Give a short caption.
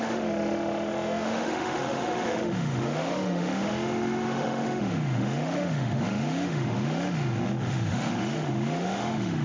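Mud truck on tractor tires, its engine run hard through a mud pit. The pitch stays high and wavers for most of the time.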